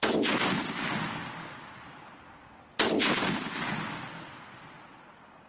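Two rifle shots from a customized .308 Saiga semi-automatic rifle, a little under three seconds apart. Each sharp report is followed by a long echo that dies away.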